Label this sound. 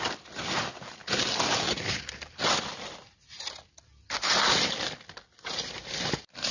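dry leaves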